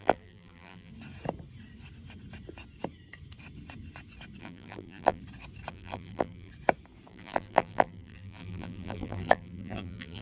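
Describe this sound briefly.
Wood being worked by hand with a blade: irregular sharp taps and scraping, over a low steady rumble.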